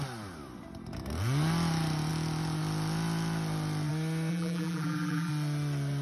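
A small engine revs up and drops back, then revs up again about one and a half seconds in and holds at a high, nearly steady pitch.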